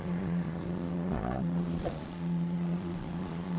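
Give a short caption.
Sportfishing boat's engine running steadily, a constant low drone over a steady hiss of wind and water.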